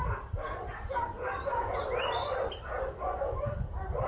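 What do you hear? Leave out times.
Many dogs barking and yipping over one another in a steady, overlapping chorus, with a few bird chirps above it.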